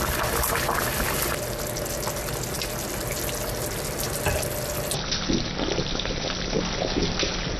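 A stainless steel pot of beef and seaweed soup (miyeokguk) at a rolling boil, bubbling steadily with many small pops.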